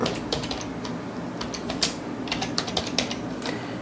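Typing on a computer keyboard: a quiet, irregular run of key clicks.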